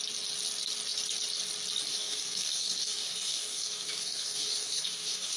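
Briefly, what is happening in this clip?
Breaded chicken leg pieces deep-frying in hot oil: a steady, dense sizzle full of fine crackles.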